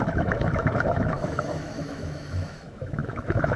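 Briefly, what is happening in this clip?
Scuba diver breathing through a regulator underwater: a short hissing inhale.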